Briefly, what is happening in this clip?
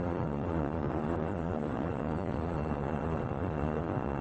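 Steady, even rumble of city and station ambience, mostly low in pitch.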